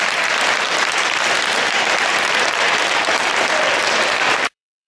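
Ringside audience applauding: many hands clapping steadily at once. The sound cuts off abruptly near the end.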